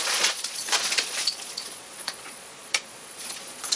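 A Louis Vuitton Neverfull MM coated-canvas tote being handled and opened: rustling, loudest in the first second and a half, then a few light clicks.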